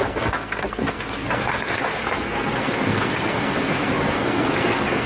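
Boulders, gravel and sand sliding and tumbling off the raised bed of a tipper truck: a dense, continuous rumbling clatter full of knocks from rocks striking each other and the ground.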